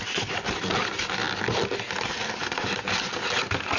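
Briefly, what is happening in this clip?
Cardboard toy-box packaging and paper being handled: dense rustling and crinkling with many small clicks, a short pause.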